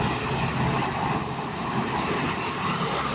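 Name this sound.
bus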